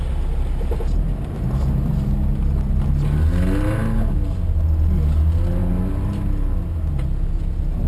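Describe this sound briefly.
Jeep engine running under load as it drives off-road over rocky gravel, with a low steady rumble.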